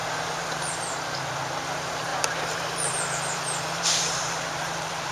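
Steady low drone of a small river launch boat's engine, with a few short high chirps and a brief hiss about three and a half seconds in.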